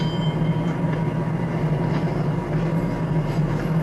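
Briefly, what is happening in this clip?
Parts of a Poulan Pro chainsaw being handled and fitted during reassembly: scattered clicks and clinks of metal and plastic parts.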